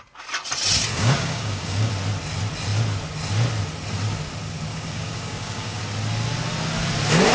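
A car engine starts up about half a second in and idles with an uneven pulse, then revs once near the end.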